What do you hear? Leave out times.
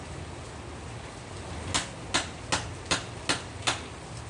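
Hammer striking a chisel held in a three-phase motor stator, cutting off the burnt copper winding.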